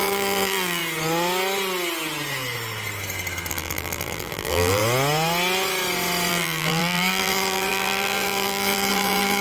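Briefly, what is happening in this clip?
Stihl petrol brushcutter cutting tall grass.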